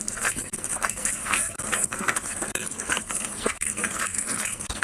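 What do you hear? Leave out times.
Close-miked eating sounds of a person chewing a mouthful of rice and curry, with irregular wet mouth clicks and smacks.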